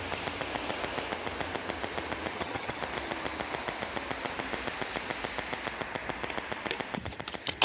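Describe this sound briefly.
Footsteps crunching through packed snow in a steady rhythm.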